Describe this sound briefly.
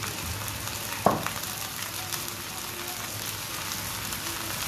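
Small shrimp frying in hot oil in a nonstick pan: a steady sizzle that grows gradually louder.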